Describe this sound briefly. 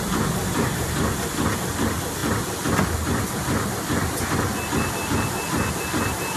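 GUR-IS PS-ROLL 420 plastic bag-making machine running: its sealing and perforating station cycles in a fast, even rhythm of strokes over a steady mechanical noise.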